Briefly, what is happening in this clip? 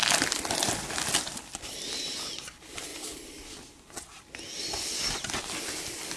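Clear plastic wrapping being peeled off a Blu-ray case and crumpled by hand, crinkling and crackling irregularly throughout.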